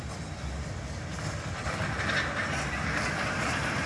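Children's ride-on amusement train rolling along its steel track, its wheels rumbling and clacking on the rails. The sound grows louder about two seconds in as the train comes past.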